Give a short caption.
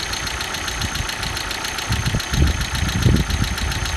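VW Passat B5's 1.8T AEB 20-valve turbocharged four-cylinder engine idling steadily with the bonnet open.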